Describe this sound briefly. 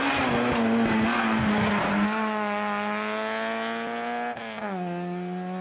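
Peugeot 106 hillclimb car's engine pulling hard at high revs.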